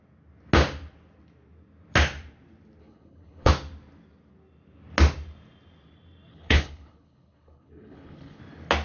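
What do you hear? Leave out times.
Soft maida parotta dough, oiled with coconut oil, being beaten by hand against the work surface as it is kneaded.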